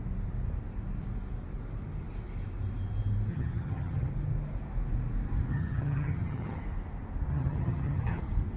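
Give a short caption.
Road traffic around a city bus terminal: transit bus and other vehicle engines running as a steady low rumble.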